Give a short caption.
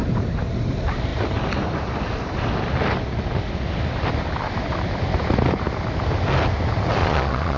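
Wind rushing over a helmet-mounted GoPro Hero 5's microphone, with wheels rolling on asphalt, during a fast downhill longboard run near 50 mph.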